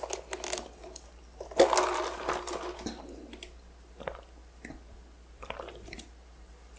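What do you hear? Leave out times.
Close-miked chewing of soft cream-filled roll cake: steady small mouth clicks and smacks.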